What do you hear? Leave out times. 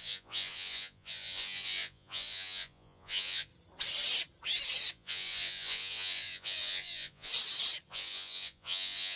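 Mongoose calling.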